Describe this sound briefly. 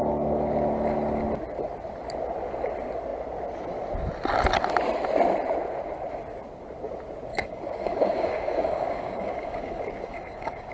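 Small waves lapping and sloshing over the rocks at the water's edge.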